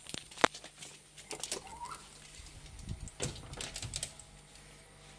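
Glass shop door with a metal frame being pulled open and let swing shut. A sharp click of the handle or latch comes about half a second in, a brief rising squeak about one and a half seconds in, then a run of low thumps and clicks as the door closes and is stepped through.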